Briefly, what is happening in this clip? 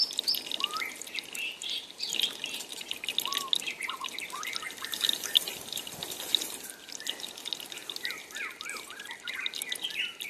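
Water dripping in scattered drops.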